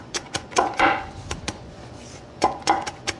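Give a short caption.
Bench scraper chopping pecans on a wooden butcher block: a run of sharp, uneven chops.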